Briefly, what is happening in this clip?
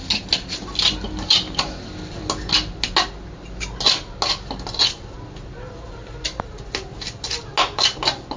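Steel trowel clinking and scraping against ceramic tile and wet cement mortar as a wall tile is buttered and set, in scattered sharp knocks.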